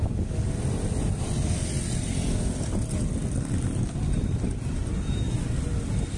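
Wind rushing over the microphone of a camera mounted on a moving bicycle, with the engines of passing cars, motorcycles and motorcycle tricycles in street traffic underneath.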